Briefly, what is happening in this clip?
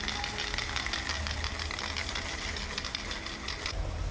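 Aerosol spray paint can hissing as paint is sprayed onto a concrete wall, with a low rumble underneath.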